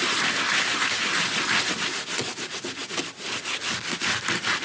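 Dry paper towel rubbed hard over grout-covered glass mosaic: a steady rasping rub that turns into quick, uneven back-and-forth strokes about two seconds in. This is the dry-method grout clean-up, wiping excess grout off the glass without a sponge.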